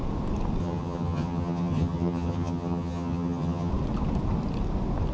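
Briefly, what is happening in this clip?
Steady low rumble of wind on the camera microphone, with faint scattered ticks and rustles as a tarp line is tied off around a tree trunk.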